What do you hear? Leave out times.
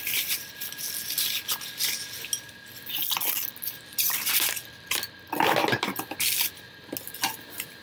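Plastic and paper packaging rustling and crinkling in bursts as items are unwrapped and handled, with small sharp clicks and knocks in between. A faint steady high tone sits underneath.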